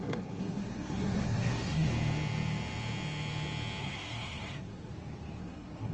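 Enchen Hummingbird cordless hair clipper running: the steady electric hum and buzz of its motor and blade. A short click comes near the start, the buzz gets brighter and louder about one and a half seconds in, then drops quieter about four and a half seconds in.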